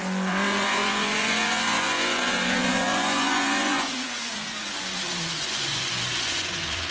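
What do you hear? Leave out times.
Honda B18C GSR 1.8-litre four-cylinder with Skunk2 Tuner 2 camshafts pulling at full throttle on a chassis dyno.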